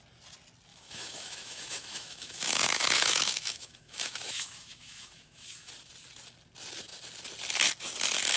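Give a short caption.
Dry floral foam, dusted with gym chalk and baby powder, being crushed and crumbled between the fingers. It gives irregular crackly crunching in bursts.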